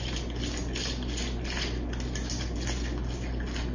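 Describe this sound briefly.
Half a lemon being twisted and pressed on a plastic hand juicer: faint, irregular scraping and clicking over a steady low hum.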